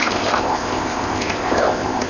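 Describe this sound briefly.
River water running and lapping close to the microphone.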